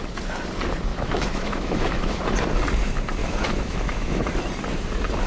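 Mountain bike riding down a muddy dirt trail: wind rumble on the camera's microphone, with tyre noise and a steady run of sharp clicks and rattles from the chain and frame over bumps.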